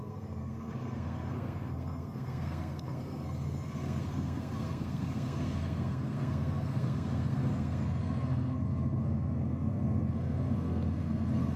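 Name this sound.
freight train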